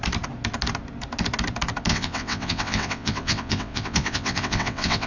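Computer keyboard typing: rapid, irregular key clicks that stop suddenly just before the end.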